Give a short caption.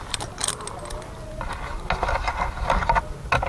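Metal climbing hardware on a tree-climbing harness, carabiners and rope devices, jingling and clicking against each other with some scraping as the climber moves.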